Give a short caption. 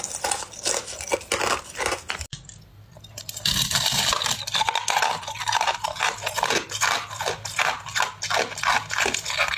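Ice being bitten and crunched between the teeth: first a hard clear ice cube.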